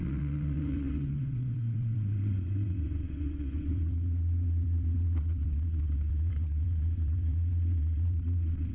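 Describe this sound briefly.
Vehicle engine running, heard from onboard while driving.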